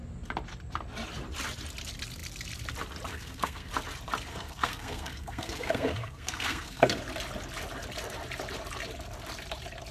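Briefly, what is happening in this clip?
Water running from a wall tap and garden hose, trickling and splashing onto tiled paving with many small drips and clicks.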